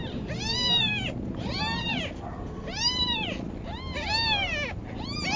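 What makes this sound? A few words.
kitten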